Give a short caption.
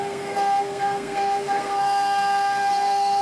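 2.2 kW water-cooled spindle of an SM-4040 mini CNC router, with its cutter engraving a metal block, likely aluminium. It gives a loud, steady high-pitched whine over a cutting hiss, briefly dipping now and then as the cut changes.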